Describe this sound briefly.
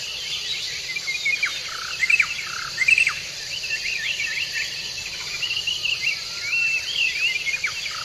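Birds calling in a busy, continuous chorus of short chirps and whistled notes, over a steady high insect drone.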